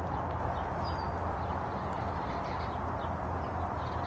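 Steady low background rumble with a few faint, short high chirps.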